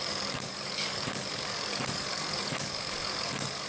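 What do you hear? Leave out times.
Small vertical hit-and-miss model engine (Eachine ETX / M91), fitted with lighter governor springs.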